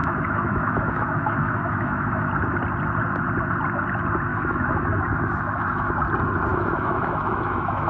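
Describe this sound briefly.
Underwater in a koi pond: a steady rush of water and rising aeration bubbles over a low, even hum.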